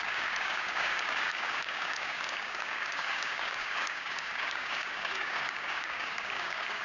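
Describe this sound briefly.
Steady applause: many hands clapping at once in a dense, irregular patter that keeps going without a break, with voices mixed in.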